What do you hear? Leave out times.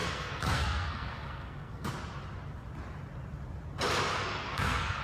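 A basketball thudding and bouncing on a hardwood gym court, with a dozen or so separate impacts, each echoing round the large hall.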